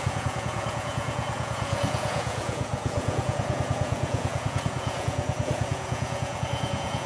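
Small boat engine running steadily with an even, rapid pulse.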